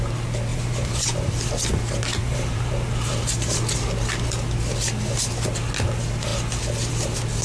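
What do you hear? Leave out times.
A stack of 2019 Panini Legacy football trading cards being flipped through by hand, card sliding over card with irregular soft clicks and rustles, over a steady low hum.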